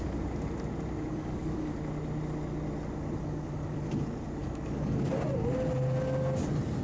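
Fishing boat's engine running steadily under the wash of water along the hull. About five seconds in, a short whine dips, then holds one pitch for about a second.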